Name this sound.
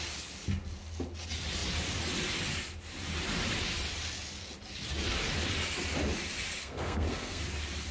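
paint roller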